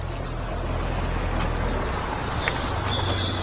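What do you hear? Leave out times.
Pontoon boat's outboard motor idling with a steady low hum, with a few light clicks as the plastic console compartment and a camera are handled.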